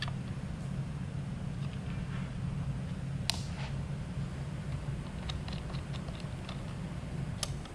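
Light metallic clicks and taps of a wrench and a motorcycle mirror mount being handled and tightened, with one sharper click about halfway and a quick run of small ticks later on, over a steady low hum.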